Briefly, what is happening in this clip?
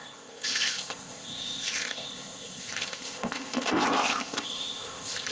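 Liquid poured from a container onto a plant's soil, splashing and trickling in a few faint, uneven bursts over a faint steady low hum.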